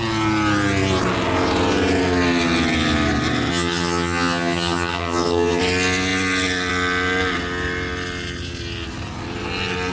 Silverstone Circuit, Towcester, UK - British Motorcycle Grand Prix 2017 ... moto grand prix ...
moto grand prix ... qualifying two ... open lavaliers clipped to chair seat ...
26 August 2017, 14:35